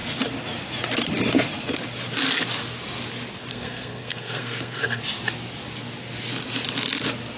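Handling noise as a metal AR-15 piston bolt carrier is set back into the foam insert of a cardboard box: a few light clicks and knocks, and one short rustle about two and a half seconds in.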